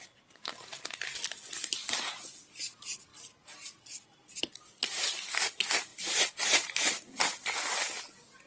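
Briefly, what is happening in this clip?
A hand squeezing and crumbling naphthalene powder in a bowl: irregular crunching, crinkly scrunches in bursts.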